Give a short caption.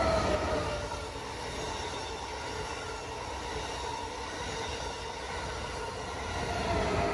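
Amtrak Acela high-speed trainset passing close by.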